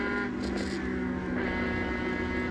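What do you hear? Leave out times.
Hill climb race car engine heard from inside the cockpit under hard acceleration, its pitch climbing through each gear and dropping back at the shifts.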